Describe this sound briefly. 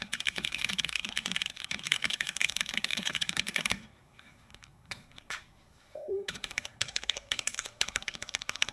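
Mechanical keyboard in an SBL Type DN case, with stock unlubricated Cherry MX Brown switches on a UHMWPE plate and PBT keycaps, typed on quickly and continuously.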